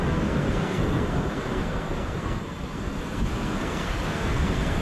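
Rough ocean surf washing against lava-rock cliffs, a steady rush of churning water, with wind on the microphone.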